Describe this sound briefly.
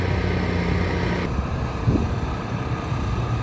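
Road traffic noise with wind gusting on the microphone, swelling and easing.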